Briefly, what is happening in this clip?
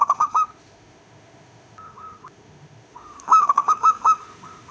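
Zebra dove cooing.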